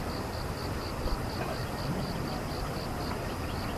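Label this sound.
insect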